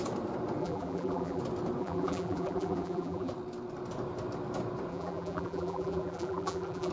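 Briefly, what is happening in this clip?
Steady hum of a ventilation fan with one steady pitched tone through it, and scattered faint clicks and ticks.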